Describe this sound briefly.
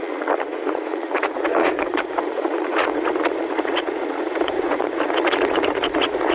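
Wind rushing over the microphone of a moving motorcycle.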